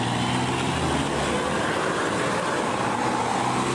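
Road traffic: cars driving past close by, a steady mix of engine and tyre noise.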